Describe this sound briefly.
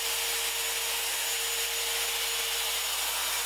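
Clover CT9000 long-throw polisher running free at its maximum speed setting: a loud, steady electric-motor whine with a high hiss, the motor already up to speed.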